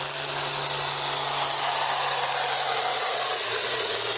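Hot farm class pulling tractor's diesel engine running flat out under load down the track, a loud, steady, hissy engine noise with no let-up.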